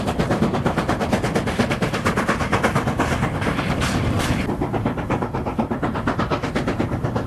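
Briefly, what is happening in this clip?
Tkt48 steam tank locomotive's exhaust chuffing in rapid beats as it pulls away.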